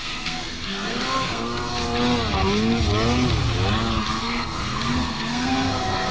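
2021 Arctic Cat Riot X snowmobile's two-stroke engine revving up and down as the sled carves through deep powder, the pitch rising and falling repeatedly, then holding steady near the end.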